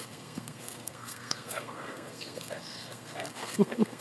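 A dog biting and chewing a frozen ice pop instead of licking it: scattered faint crunches and mouth smacks. A person's voice and laughter come in near the end.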